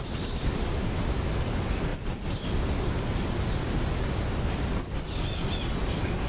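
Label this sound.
birds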